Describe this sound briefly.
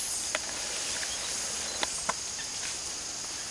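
Forest ambience: a steady high-pitched insect drone.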